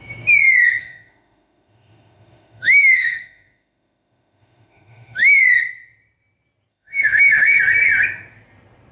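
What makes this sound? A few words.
lory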